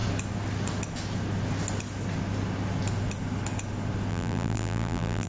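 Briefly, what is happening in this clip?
Computer mouse clicks, sharp and irregular, some in quick pairs like double-clicks, over a steady low electrical hum.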